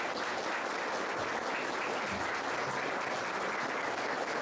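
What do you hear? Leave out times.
Audience applauding, steady clapping of many hands.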